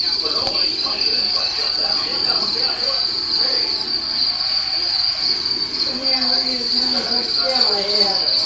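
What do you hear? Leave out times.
Steady high-pitched insect trill that runs on without a break.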